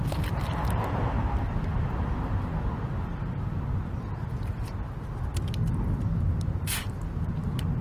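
Fuel pressure bleeding out of a Volvo fuel rail's valve as it is held down with a screwdriver under a plastic cover: a hiss that fades away over about three seconds as the rail depressurises. A brief sharp click or crinkle comes near the end, over a steady low rumble.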